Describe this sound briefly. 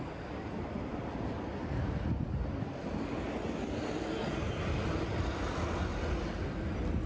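City-street traffic noise: a steady, loud, low rumble from a double-decker bus and other road traffic close by.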